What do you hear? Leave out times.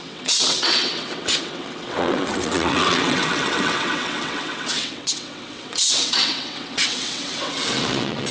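Metal-working shop sounds.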